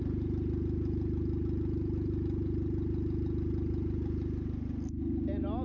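Turbocharged Honda Civic D16 four-cylinder idling steadily while it is run to burp air out of the cooling system through a funnel on the radiator neck. The sound breaks briefly about five seconds in, then the idle carries on.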